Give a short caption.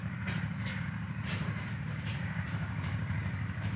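An engine idling steadily with a low, rapid throb, mixed with scattered light clicks.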